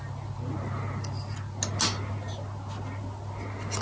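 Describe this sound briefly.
A few light clicks and taps of plastic coin capsules being handled and set down on a table.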